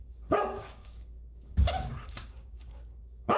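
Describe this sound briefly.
Siberian husky barking in several short calls that bend up and down in pitch while it plays with toys, with some low thuds in between.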